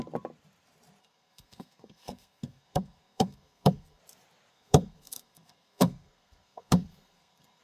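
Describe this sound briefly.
Repeated blows of a tool on wood.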